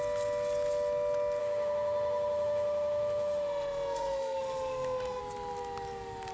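Dam warning siren wailing on a steady pitch, then starting to slide slowly down in pitch about three and a half seconds in. It is the warning that water is being let out through the dam.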